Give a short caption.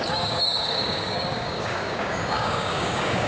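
Basketball being played in a large gymnasium: indistinct voices of players and spectators echoing in the hall, with a ball bouncing on the hardwood floor.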